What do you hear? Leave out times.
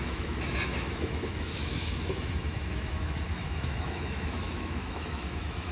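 Amtrak Superliner bi-level passenger cars rolling past on the rails as the train pulls out: a steady low rumble of wheels on track.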